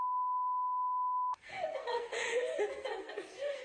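Television colour-bar test tone: a steady single-pitch beep about a second and a half long that cuts off abruptly, followed by people talking and laughing.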